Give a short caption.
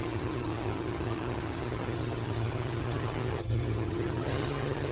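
Aston Martin V12 Speedster's twin-turbo V12 idling steadily, with no revving.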